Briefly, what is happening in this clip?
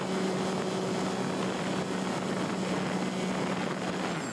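Wind rushing past the RC glider's onboard microphone.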